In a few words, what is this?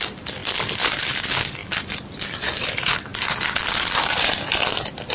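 plastic bag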